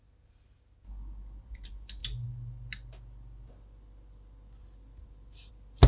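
A few light clicks and knocks, then about six seconds in a single loud knock as a slice of bread is dropped into an empty nonstick frying pan on a glass-top stove.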